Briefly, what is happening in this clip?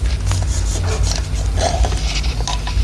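Tissue rubbing and scraping over a phone's screen frame while it is handled, with small clicks and two sharper knocks. A steady low hum runs underneath.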